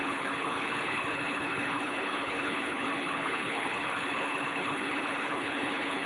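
Electric hand mixer on its stand running steadily at speed, its beaters whisking sponge cake batter: an even, unbroken motor hum and whirr.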